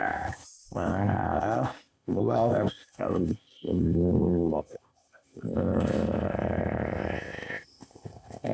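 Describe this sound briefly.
Golden Labrador and black cocker spaniel growling at each other as they fight, in long continuous growls broken by short sharp sounds and brief pauses.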